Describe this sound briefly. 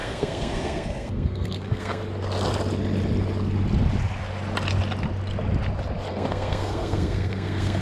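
Wind and waves washing on the shore.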